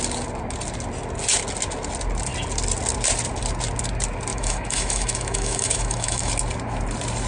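Light crackling and rustling of a plastic rhinestone sticker sheet being handled, with two sharp clicks, the louder one about three seconds in, over a steady low hum.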